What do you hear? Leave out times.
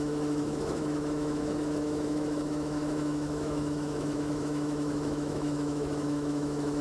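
Honda Gyro X TD01 three-wheeled scooter's 49 cc two-stroke single-cylinder engine running under way, with a deep, low note.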